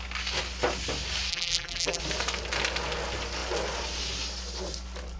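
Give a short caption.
Garden hose spray hitting a charred, fire-damaged microwave.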